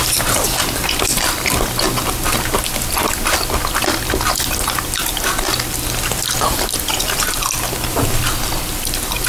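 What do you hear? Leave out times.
Close-miked eating sounds: chewing and biting food.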